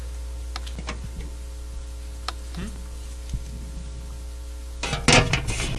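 Steady low electrical hum from an outdoor PA system, with a few faint clicks and one sudden loud knock about five seconds in that quickly dies away.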